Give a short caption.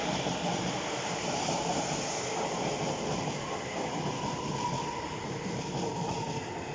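A level crossing warning bell rings with a rapid pulsing tone.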